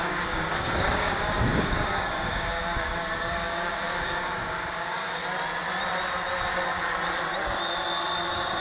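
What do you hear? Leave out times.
UpAir One quadcopter drone hovering overhead, its motors and propellers whining in a stack of tones whose pitch wavers as it holds position.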